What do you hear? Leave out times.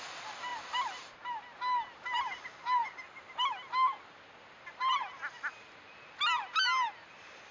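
Gulls calling over and over.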